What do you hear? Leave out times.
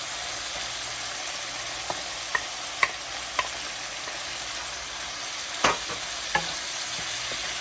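Goat mutton sizzling in a frying pan while it is stirred with a wooden spatula, with scattered sharp knocks of the spatula against the pan.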